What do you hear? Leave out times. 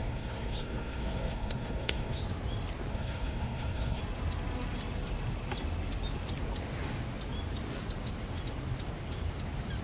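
Insects in the swamp grass, likely crickets, keep up a steady high-pitched buzzing.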